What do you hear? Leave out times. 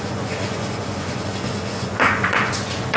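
Writing on a board.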